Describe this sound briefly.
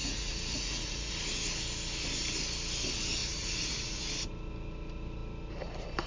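Gravity-feed paint spray gun hissing as it sprays paint onto a truck door.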